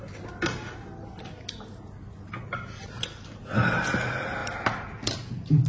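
Scattered clicks and taps of chopsticks against dishes as noodles are lifted and served. About three and a half seconds in comes a crinkling rustle lasting about a second as clear plastic is handled.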